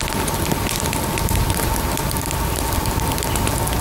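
Wood fire crackling as the firewood catches, with irregular sharp pops and snaps.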